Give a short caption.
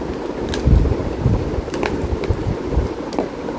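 Puppy eating chicken off a plate: a handful of short, sharp clicks from its mouth and teeth.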